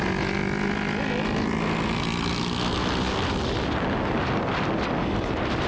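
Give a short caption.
Yamaha Sniper 150's single-cylinder engine running steadily under way through an aftermarket racing exhaust, with wind buffeting the chin-mounted camera's microphone.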